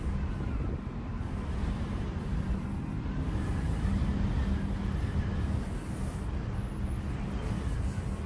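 A long, straight wooden drone pipe, played like a didgeridoo, sounding a steady low buzzing drone.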